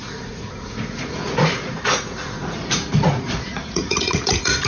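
Metal utensil clinking against a bowl as eggs are beaten: a few scattered knocks, then a quick run of clinks near the end.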